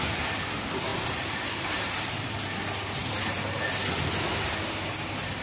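Automatic wire harness processing machinery running: a steady mechanical hum and whir with scattered short, sharp clicks.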